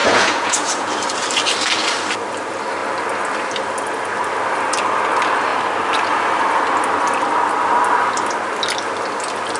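A spoon stirring a pot of chickpea and leek soup in stock, the liquid sloshing softly, with a sharp knock right at the start and a few clicks in the first two seconds.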